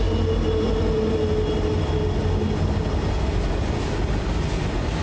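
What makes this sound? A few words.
freight train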